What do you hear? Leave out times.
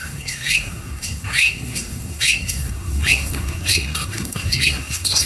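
Flock of rainbow lorikeets calling.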